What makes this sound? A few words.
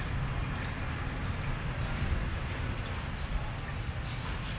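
insect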